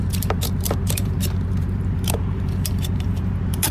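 Metal ratchet buckle on a boat-trailer tie-down strap clicking and clacking irregularly as it is worked snug, with the loudest clack right at the start and a quick pair near the end. A steady low hum runs underneath.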